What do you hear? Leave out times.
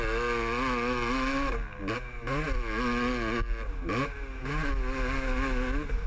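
1998 Honda CR500's 500 cc two-stroke engine being ridden hard, its pitch rising and falling again and again as the throttle is opened and shut through the gears, with a few brief drops where the throttle is rolled off. It is jetted with a 185 main jet and the needle clip one from the bottom, a setting the rider found less clean-running than a 182 main. Wind rumbles on the microphone.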